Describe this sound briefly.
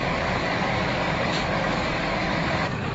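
Heavy truck's diesel engine idling steadily under a noise haze.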